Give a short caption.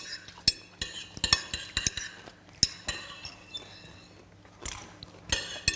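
Metal forks clinking and scraping on plates as people eat: many small irregular clicks.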